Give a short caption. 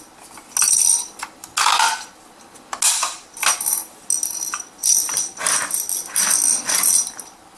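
Fisher-Price Stacking Action Blocks being turned and played with by hand: their plastic beads, roller and spinner rattle and click.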